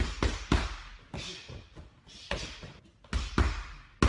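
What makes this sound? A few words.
punches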